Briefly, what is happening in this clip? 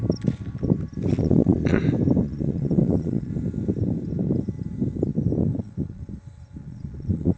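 Gusty wind buffeting the phone's microphone.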